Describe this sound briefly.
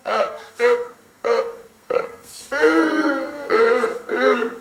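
Sound poetry performed with a man's voice.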